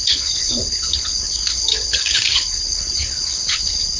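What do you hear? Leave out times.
Steady high-pitched drone of insects, with a few faint light clicks and taps of hand tools on the metal parts of a mini tiller being assembled.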